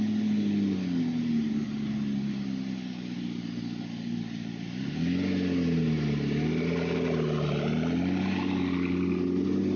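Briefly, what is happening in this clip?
McLaren MP4-12C's twin-turbo V8 pulling away at low speed, the revs rising and falling repeatedly in short accelerations.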